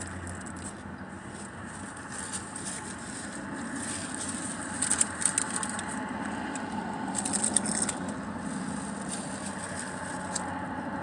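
Crunching and crinkling while eating a taco from a paper wrapper, in short crackly clusters about five and seven and a half seconds in, over a steady background hiss.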